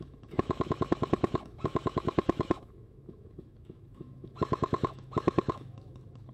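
Airsoft gun firing on full auto in rapid bursts of about ten shots a second: two long bursts of about a second each, then two shorter bursts, then three brief bursts near the end.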